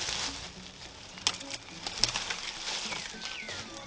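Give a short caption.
Footsteps crunching and crackling through dry leaf litter and twigs on a woodland floor, an uneven run of light crunches.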